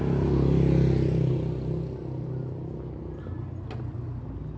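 Small motorcycle riding past close by: its engine swells about half a second in, then fades away.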